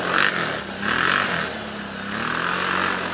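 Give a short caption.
Kawasaki Brute Force ATV engine revving up and down over and over as the quad is driven through turns on packed snow.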